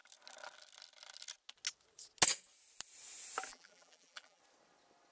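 Handling noises: faint rubbing and light clicks, one sharp click about two seconds in, then a short hiss lasting under a second.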